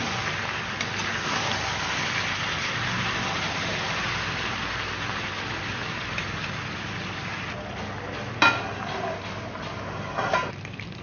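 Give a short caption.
Mutton curry with potatoes and masala sizzling in a kadhai while it is stirred with a metal spatula as the meat is bhuna-roasted.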